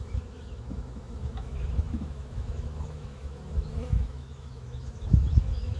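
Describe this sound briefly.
Honey bees buzzing around an opened hive, with a few sharp clicks and knocks as the beekeeper pries frames loose with a hive tool. A gusty low rumble of wind on the microphone is the loudest sound.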